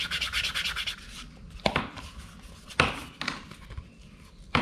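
Quick back-and-forth rubbing of a hand tool along the stitched edge of a leather card holder, about nine strokes a second, stopping after about a second and a half. Three sharp knocks follow, spaced about a second apart.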